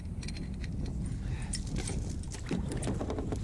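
Metal chain of a small folding grapnel anchor clinking and rattling in gloved hands as it is paid out over the side of a kayak: a scattered run of sharp clinks over a steady low rumble.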